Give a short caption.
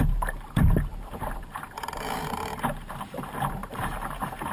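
Water slapping and splashing against a Laser dinghy's hull as it sails through a chop, close to a deck-mounted microphone.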